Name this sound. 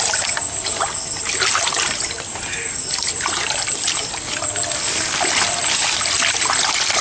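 fish splashing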